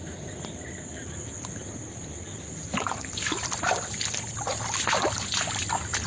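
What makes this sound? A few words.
footsteps in mud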